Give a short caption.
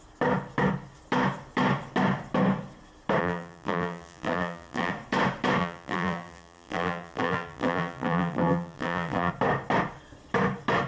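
Rubber mallet wrapped in cloth tapping the wooden panels of a beehive kit to knock the joints home.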